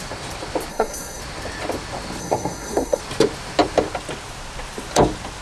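Small metallic clicks and taps of a screwdriver working the end fitting of a car hatch's gas lift strut, with one much louder sharp click a little after four and a half seconds in. The struts are being replaced because the worn ones let the lid drop.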